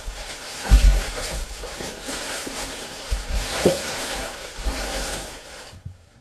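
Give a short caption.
Rustling and bumping of backpacking gear as a loaded backpack and bags are lifted and shouldered, with a few low thumps and footsteps on a wooden floor.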